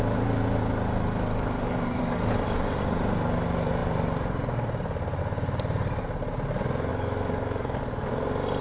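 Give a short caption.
Motorcycle engine running at low speed, its pitch rising and falling gently with the throttle, over a low rumble.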